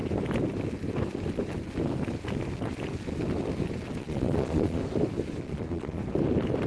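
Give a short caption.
Wind buffeting the microphone over the rolling of a Kickbike Cross Max kick scooter's knobby tyres on a dirt road, with scattered small clicks and rattles.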